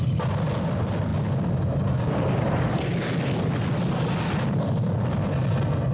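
Steady low rumble of a helicopter's engine and rotor, with wind buffeting the microphone in gusts.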